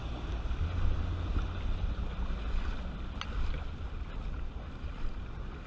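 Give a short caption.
A car driving slowly through a flooded street, floodwater sloshing and swishing around it over a steady low rumble.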